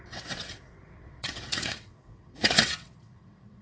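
Shovel blade digging and scraping into stony, gravelly soil with a gritty clinking, three strokes about a second apart, the third the loudest.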